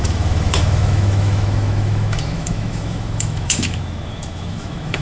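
Scattered sharp metallic clicks and taps as parts are handled on a scooter's transmission cover, the loudest about three and a half seconds in, over a steady low hum.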